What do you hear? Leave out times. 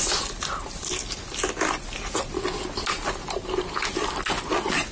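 Close-miked eating of spicy pork belly and rice by hand: biting, crunching and wet chewing with many short smacks and clicks, and a few short hisses.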